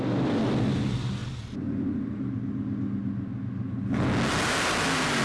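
Supercharged Ford Coyote V8 of a Model A hot rod pickup running with a steady, deep engine note, rising to a louder rush of engine and exhaust noise about two-thirds of the way through.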